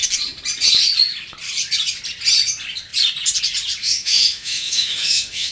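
A colony of budgerigars chattering and squawking non-stop, many birds calling over one another in high-pitched chirps, with a couple of light knocks.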